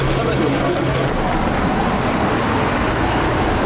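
City street traffic noise with people's voices in the background; a steady low hum drops away about a second in.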